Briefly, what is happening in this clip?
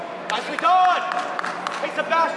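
Children's high-pitched shouts and calls mixed with adult voices, echoing in a large indoor hall.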